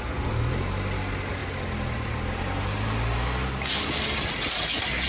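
Cars driving over a level crossing as it reopens: a low engine hum, then tyres bumping over the rails with a few sharp clatters about four to five seconds in.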